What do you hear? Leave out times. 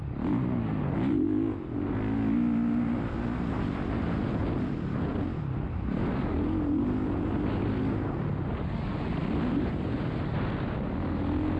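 A vehicle's engine driven hard, its pitch rising and falling again and again as it accelerates and slows through the laps.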